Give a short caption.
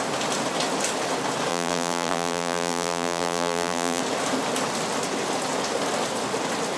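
Steady rain falling on a garden, with scattered sharp taps of single drops close by.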